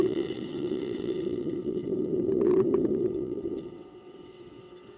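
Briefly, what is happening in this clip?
An African elephant splashing and sloshing water in a waterhole with its trunk and legs: a rough, surging water noise that rises and falls, with several sharper splashes, over a faint steady high whine.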